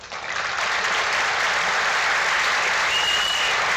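Audience applauding, swelling in over the first second and then holding steady. A short high steady tone sounds briefly about three seconds in.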